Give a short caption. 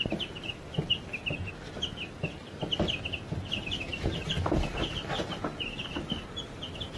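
White Leghorn chicks peeping.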